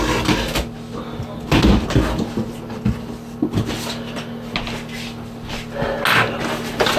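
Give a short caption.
Large cardboard box being cut open and unpacked.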